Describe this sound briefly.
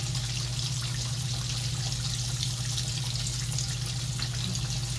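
Potato-filled corn tortilla tacos frying in shallow oil in a skillet: a steady sizzle with fine crackling. Under it runs a steady low hum.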